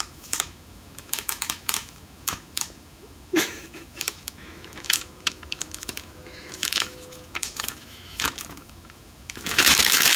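Clear plastic shrink wrap being torn open and peeled off a phone box: scattered crinkles and crackles, then a loud burst of crinkling about nine and a half seconds in as the wrap comes free.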